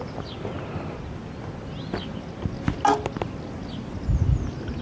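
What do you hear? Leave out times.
Small birds chirping and twittering on and off.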